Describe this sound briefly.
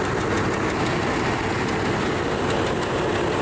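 Sonalika 50 DI three-cylinder diesel tractor engine running steadily under load, together with the straw reaper it drives working through wheat stubble, a dense, unbroken mechanical din.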